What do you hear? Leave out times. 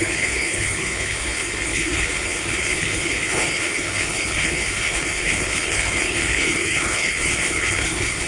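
Electric hair clippers running with a steady buzz, trimming hair at the sideburn and side of the head.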